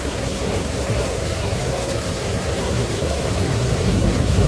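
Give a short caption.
Steady heavy rain.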